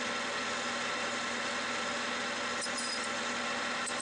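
Clausing metal lathe running steadily with its spindle turning, a constant mechanical drone and hum. A few light, high clicks sound about three seconds in and again near the end.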